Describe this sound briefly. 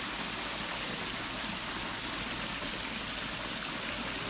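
Waterfall running.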